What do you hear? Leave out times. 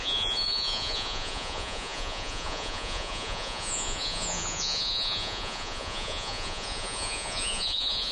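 Outdoor nature ambience.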